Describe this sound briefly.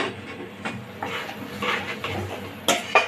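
Steel spoon stirring and scraping thick masala frying in a pan, with irregular clinks and knocks of the spoon against the pan.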